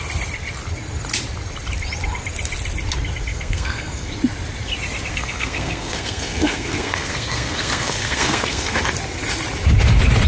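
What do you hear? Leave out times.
Outdoor rural ambience.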